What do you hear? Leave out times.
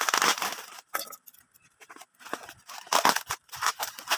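Thick plastic packaging wrap crinkling and rustling in irregular bursts as it is pulled and torn open around a boxed item.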